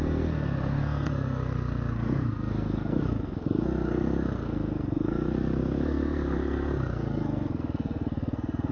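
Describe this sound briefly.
KTM 350 EXC-F's single-cylinder four-stroke engine under way.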